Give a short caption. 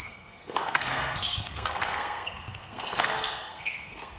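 Squash doubles rally.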